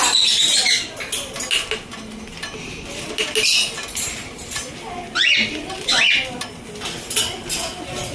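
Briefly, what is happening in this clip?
Senegal parrot gnawing a coconut shell with its beak: irregular sharp cracks, crunches and scrapes as it bites off pieces of shell and flesh.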